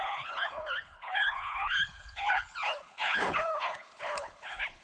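A pack of beagles baying as they run a rabbit, several dogs' howls overlapping and bending up and down in pitch, fainter after a brief break near the end.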